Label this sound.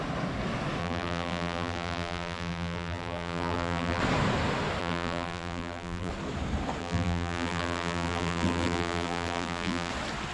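ocean waves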